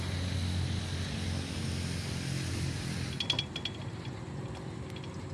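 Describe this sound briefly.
Wind and handling rumble on a phone's microphone during an outdoor walk, with faint regular ticking.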